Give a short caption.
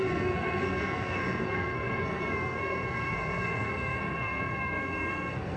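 Amtrak passenger train with Superliner cars rolling slowly through yard trackwork and moving away.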